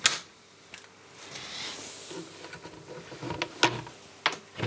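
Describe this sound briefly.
Aquarium cabinet door being unclipped from its quick-release fittings and lifted off.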